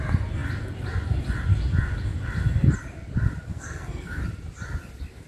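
A crow cawing over and over, a long run of evenly spaced calls at about two a second, with a low rumbling noise underneath.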